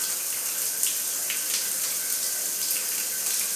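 Shower water spraying steadily onto a tiled bathroom floor and a pair of young parakeets, a steady hiss broken by a few short sharp spatters.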